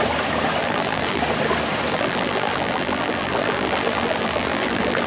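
A creek flowing, a steady even rush of water.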